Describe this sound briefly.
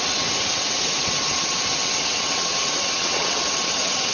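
A steady loud hiss with a thin steady whine running through it, from the equipment at a grain train's unloading pit. A few faint knocks come now and then as the wagon's discharge door is worked.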